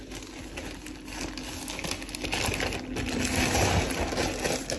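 Crinkling and rustling of a shirt and its packaging being handled and put away. The rustle grows louder a little past the middle.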